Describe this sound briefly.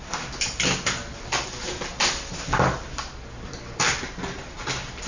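Hockey trading card packs being opened and the cards handled by hand: pack wrappers crinkling and cards sliding and clicking against each other, in irregular bursts of rustling.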